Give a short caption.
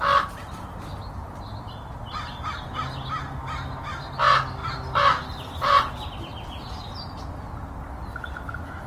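A flock of American crows cawing and squabbling, with calls from several birds overlapping.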